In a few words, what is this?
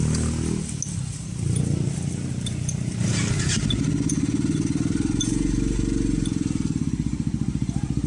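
motorcycle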